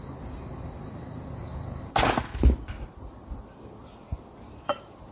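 An axe head striking a log end-on in one full-speed chop, a single sharp crack about two seconds in, followed half a second later by a second, duller knock.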